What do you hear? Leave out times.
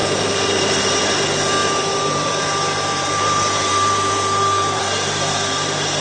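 3 HP, 2800 rpm high-speed pulverizer running steadily with a high whine as it grinds rice through a fine sieve into fine flour.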